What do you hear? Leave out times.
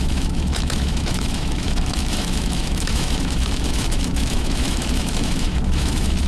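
Rain striking a moving car's windshield and body, with a scatter of drop ticks over a steady low rumble of road and engine noise.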